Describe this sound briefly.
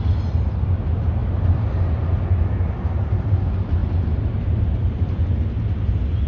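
Intermodal freight train with auto racks rolling past, a steady low rumble of wheels on rail.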